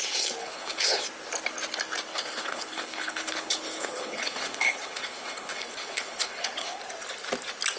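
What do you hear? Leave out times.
Scattered light clicks and taps of a metal spoon and wooden chopsticks against ceramic bowls.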